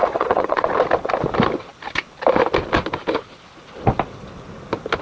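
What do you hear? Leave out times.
Fast-forwarded handling noise of a Roomba i3 robot vacuum being put back together: rapid clicks, taps and rattles of its plastic housing, circuit board and a screwdriver.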